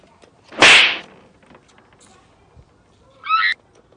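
A person blowing their nose hard into a tissue: one short, loud, rushing blast about a second in. A brief high warbling sound follows near the end.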